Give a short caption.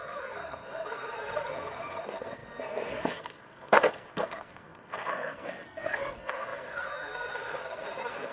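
Electric motors and geartrain of a Traxxas E-Maxx RC monster truck whining, the pitch rising and falling with the throttle as it drives onto and starts climbing a rock pile.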